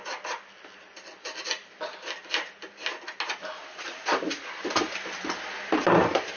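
Light scrapes, taps and rubbing of a softwood newel post being pushed up against a stair base rail and marked around with a pencil, followed by a couple of louder wooden knocks and handling noise as the post is lifted and moved about five and a half seconds in.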